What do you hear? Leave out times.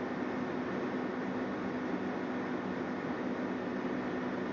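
Engine of a small boat running steadily under way: a loud, constant hum with a few steady tones over an even rush of engine and water noise.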